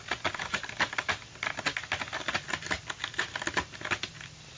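A quick, irregular run of short clicks and crackles from a cat close by, several a second, stopping shortly before the end.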